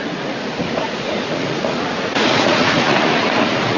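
Steady rushing water of a mill creek and a gristmill's waterwheel. It is fainter at first, then suddenly louder and brighter from a little over two seconds in.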